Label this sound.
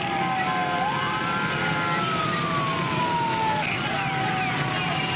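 siren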